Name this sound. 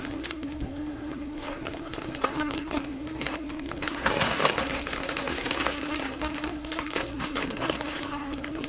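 plastic bag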